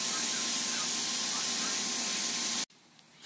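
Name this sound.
hiss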